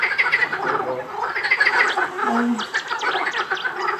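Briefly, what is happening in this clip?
A chorus of marsh frogs calling over one another, a dense stream of rapid, rattling croaks that swells and fades in waves.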